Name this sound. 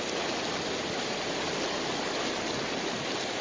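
river rapids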